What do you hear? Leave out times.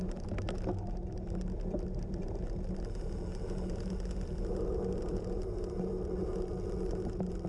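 Cyclocross bike being ridden over rough off-road ground: a loud, steady low rumble with frequent rattles and knocks from the bumps.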